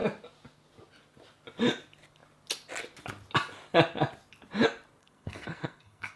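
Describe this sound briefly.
A young girl's wordless vocal reactions to a sharply stinging sour candy powder: a string of short gasps and exclamations.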